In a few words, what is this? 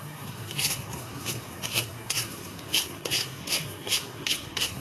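vegetable peeler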